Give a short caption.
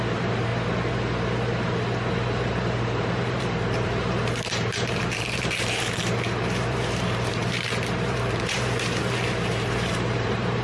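Steady hum of an ice-cream-roll machine's refrigeration unit running under the frozen cold plate, with scattered crinkles and clicks as an instant noodle cup's paper lid is peeled off and its plastic seasoning sachets are handled.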